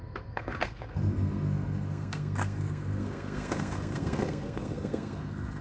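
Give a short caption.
Skateboard wheels rolling on concrete with a low rumble, broken by repeated sharp clacks of the board popping, hitting the concrete and landing during kickflip attempts on a concrete bank.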